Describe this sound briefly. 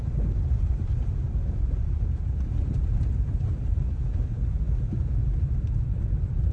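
A car driving on a dirt road, heard from inside the cabin: a loud, steady, low rumble of tyres and running gear.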